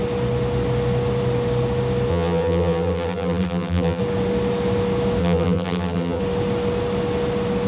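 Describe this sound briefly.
Cabin noise of an Embraer E-175 taxiing on its GE CF34 turbofans at idle: a steady rumble and hum with a constant mid-pitched whine.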